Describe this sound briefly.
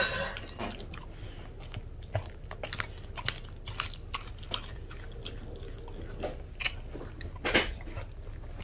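A Welsh corgi chewing and biting into a whole raw chicken: irregular wet chomps and crunches.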